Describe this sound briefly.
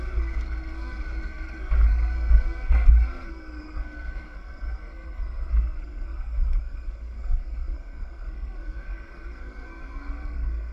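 Yamaha DT50R's 50 cc two-stroke single-cylinder engine running under way, its pitch wavering up and down with the throttle, with wind buffeting the microphone.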